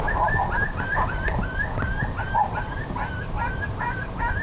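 Rapid, regular high-pitched coyote-type distress yelps, about three a second, each a short hooked cry.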